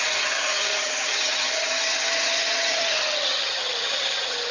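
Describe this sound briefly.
Angle grinder with a 100-grit sanding disc smoothing a weld on the steel face of a smoker firebox door.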